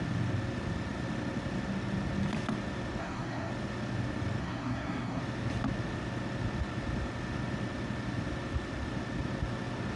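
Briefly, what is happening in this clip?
Fine-tip pen drawing on paper, heard faintly as a few short taps of the nib.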